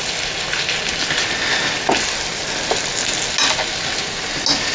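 Meat browning in a frying pan over very low heat: a faint steady sizzle, with three sharp ticks spread through it.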